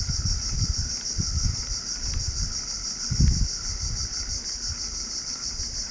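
A steady, high-pitched chorus of insects with a fainter wavering buzz beneath it. There are low bumps on the microphone in the first two seconds and again about three and a half seconds in.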